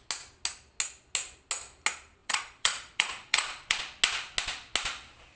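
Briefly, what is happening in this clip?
A metal pipe or rod knocking on the metal housing of a washing-machine motor.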